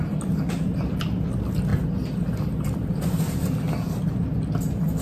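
People eating at a table: quiet chewing and a few light clicks of a fork against a plate, over a steady low hum.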